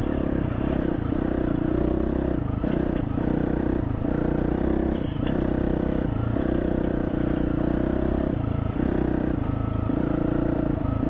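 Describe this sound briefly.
Dual-sport motorcycle engine running under way, its pitch falling and rising with throttle and gear changes.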